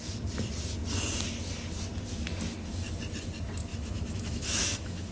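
A large dog breathing in loud, irregular hissy breaths while lying on her back being petted, the loudest breath near the end.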